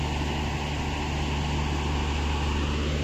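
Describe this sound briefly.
Diesel engine of a railway utility track vehicle (UTV) running steadily under load, with a higher whine that rises and falls in pitch a few times as it works its rail-handling crane.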